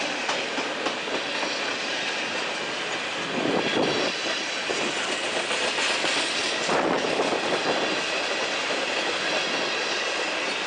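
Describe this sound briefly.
Freight train cars, covered hoppers and tank cars, rolling steadily past, steel wheels clattering over the rail joints.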